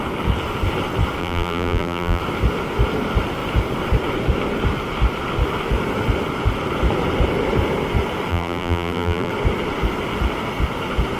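Mountain bike rolling along a tarred road: steady tyre and wind noise with a regular low thump about three times a second.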